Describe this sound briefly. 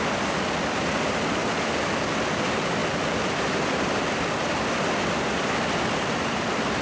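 Lockheed Super Constellation's Wright R-3350 radial piston engines running steadily on the ground with propellers turning, a dense, even wall of engine and propeller noise over a steady low hum.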